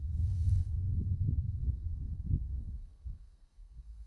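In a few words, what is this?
hummingbird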